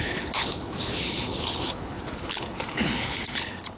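Gritty scraping and rubbing noises in short patches, with a few sharp clicks, over a steady low rumble: movement and handling noise as the camera is carried around on an asphalt-shingle roof.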